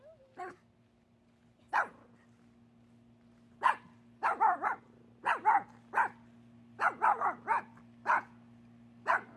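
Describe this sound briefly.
A dog barking repeatedly in short, sharp barks and yips.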